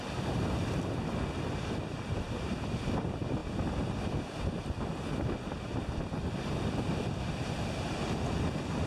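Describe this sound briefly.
Ocean surf washing and breaking around the wading horses, with wind buffeting the microphone: a steady, loud rush of noise.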